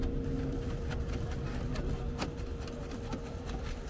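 A steady mechanical hum with a low rumble underneath, and a few faint clicks as an M6 bolt is started by hand into a steel mounting bracket.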